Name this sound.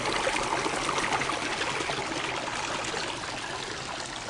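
stream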